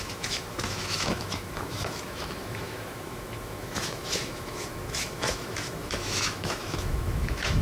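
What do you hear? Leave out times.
Hands shuffling and flicking through a stack of small paper word cards and laying them down one by one: a run of quick dry paper clicks and rustles, with a few soft low bumps.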